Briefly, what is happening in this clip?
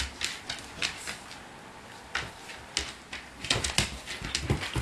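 A husky and a Czechoslovakian wolfdog play-fighting on a wooden floor: claws clicking and scrabbling, bodies bumping, and short noises from the dogs themselves.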